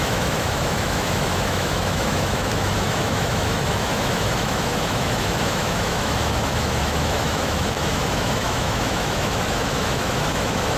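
The Arkansas River's water rushing by: a steady, unbroken wash of flowing-water noise.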